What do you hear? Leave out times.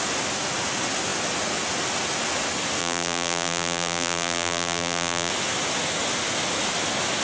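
Steady rushing of waterfalls and cascades, an even wash of water noise.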